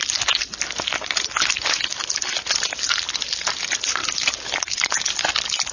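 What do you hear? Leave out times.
Dense fine crackling.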